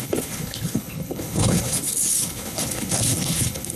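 A cardboard box being worked open by hand: a few separate short scrapes and knocks of cardboard, a second or more apart.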